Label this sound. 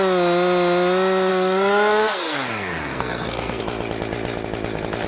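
chainsaw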